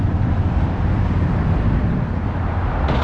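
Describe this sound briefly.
Waterfront outdoor ambience.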